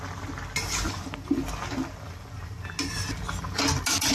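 Metal spatula scraping and clinking against a metal wok while chicken and vegetables are stirred, with a few sharper clanks near the end.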